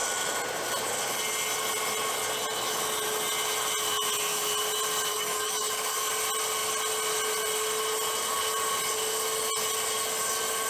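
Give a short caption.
Wet/dry shop vacuum running, its hose nozzle sucking out the floor of an aluminum truck toolbox: a loud steady rush of air with a thin high whine.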